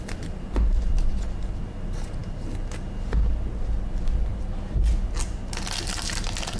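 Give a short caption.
Light taps and handling noise.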